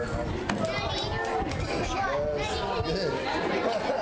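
Overlapping chatter of several voices, children's among them, talking over one another.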